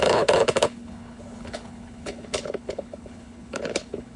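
Handling sounds: about a second of loud rubbing and scraping, then scattered light clicks and taps as the hand works the dial fish scale hooked to the air pistol's trigger.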